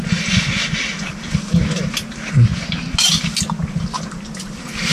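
Metal spoon scraping and clinking against a steel mug of stew, a few short, scattered scrapes and taps.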